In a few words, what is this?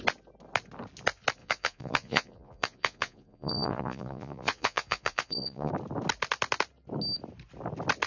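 pistol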